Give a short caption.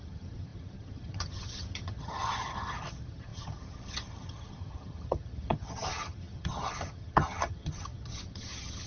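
Paper rustling and rubbing as a stack of collage sheets, tickets and die-cut paper stickers is handled and leafed through, in short irregular strokes.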